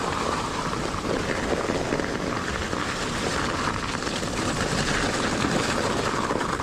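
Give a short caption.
Steady rushing noise of a mountain bike on the move: tyres rolling over rough ground and air rushing past the camera, with no breaks or separate knocks.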